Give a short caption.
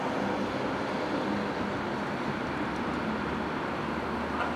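City road traffic.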